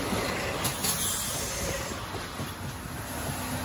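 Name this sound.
passenger train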